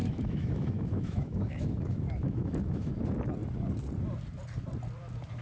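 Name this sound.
horse hooves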